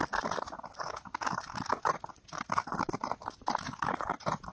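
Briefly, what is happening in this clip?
Pencil scratching on paper in rapid, dense strokes while a portrait is sketched.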